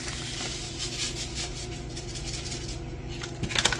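Dry seasoning mix poured and shaken from a paper packet onto raw chicken breasts in a crockpot: a faint, soft pattering hiss, strongest in the first second or so, with a few small clicks near the end.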